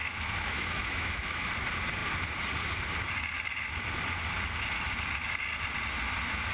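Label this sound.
wind noise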